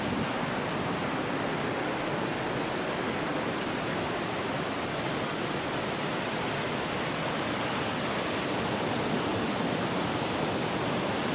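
Fast-flowing mountain creek rushing over rocks: a loud, steady, even rush of water that does not change.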